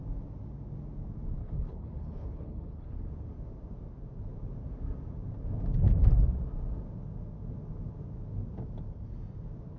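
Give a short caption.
Steady low road and engine rumble of a car driving in city traffic, heard from inside the cabin.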